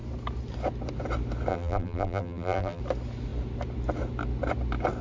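Scattered light scraping, rustling and clicking as a cable is fed through a hole, over a steady low hum.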